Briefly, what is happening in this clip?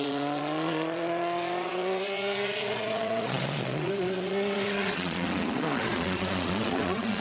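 Historic open-wheel racing car engines accelerating hard one after another. The pitch climbs and drops back again and again as the cars change up through the gears.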